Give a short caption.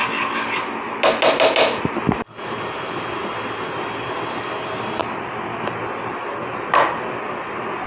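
Spoon and spatula knocking and scraping against a pan as a thick sauce is stirred: scattered sharp clicks and knocks.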